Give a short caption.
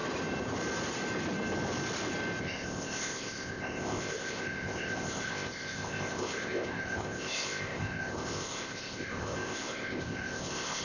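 Double-stack intermodal freight cars rolling past close by: a steady loud rumble and clatter of steel wheels on rail, with a faint regular rhythm as the wheels pass and a steady high-pitched tone running through it.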